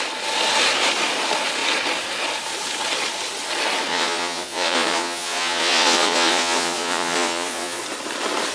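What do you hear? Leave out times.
Snowboard sliding and carving over snow.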